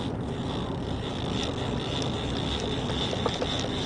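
A big-game lever-drag reel being wound in against a hooked tuna, with a steady high mechanical whine and a few scattered clicks. The boat's engine runs underneath as a low, continuous rumble.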